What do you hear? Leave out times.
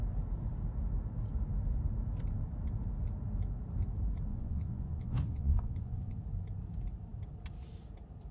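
Car cabin noise while driving: engine and tyre rumble running steadily.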